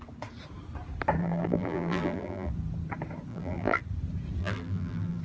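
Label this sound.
gym weights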